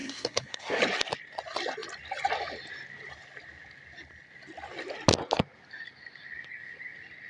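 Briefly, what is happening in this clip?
Water lapping and splashing while a spinning rod and reel are worked through a lure retrieve, over a steady faint whine.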